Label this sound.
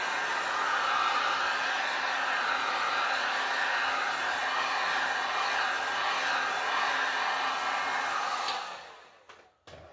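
heat gun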